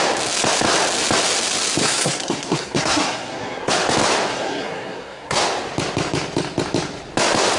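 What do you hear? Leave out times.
Lesli McFat 144-shot, 25 mm compound firework cake firing shot after shot in quick volleys, each launch and burst a sharp pop.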